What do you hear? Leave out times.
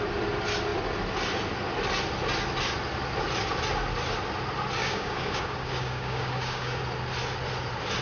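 Passenger coaches rolling across a steel girder bridge, wheels clicking rapidly over the rail joints and growing louder.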